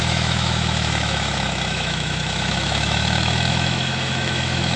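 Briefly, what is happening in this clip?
John Deere 5050D tractor's three-cylinder diesel engine running under load as it pulls an implement through a flooded paddy field.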